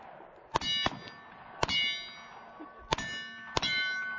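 Handguns firing at steel targets: a string of about six sharp shots, most followed by the steel plates ringing with a clear, lingering tone.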